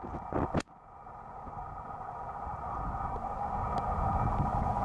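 A few sharp knocks in the first second, then a steady mechanical hum with several held tones that grows gradually louder.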